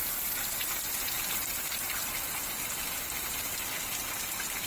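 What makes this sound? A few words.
water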